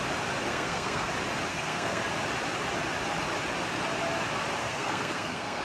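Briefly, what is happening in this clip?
Cascading water of Dunn's River Falls rushing steadily over rock.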